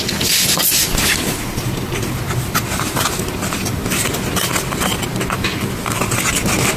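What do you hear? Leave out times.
Foam-board 3D puzzle pieces handled and pushed into their slots: faint, irregular scraping, clicking and rustling of the printed foam board.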